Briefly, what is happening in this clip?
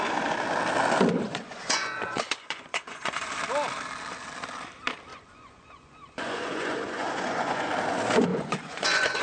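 Skateboard wheels rolling over tarmac on three approaches. Each run ends in a cluster of sharp clacks as the board is popped and hits the steel rail or the ground.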